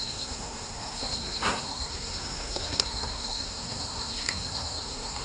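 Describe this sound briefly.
Insects chirping in a steady, pulsing chorus.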